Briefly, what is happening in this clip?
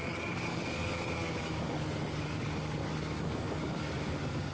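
A heavily loaded Mitsubishi Canter truck's diesel engine labouring up a steep climb.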